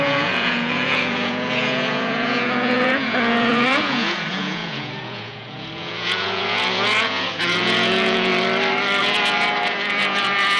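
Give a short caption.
Several autocross buggies racing on a dirt track. Their engines rev up and down through the gears, several at once and overlapping.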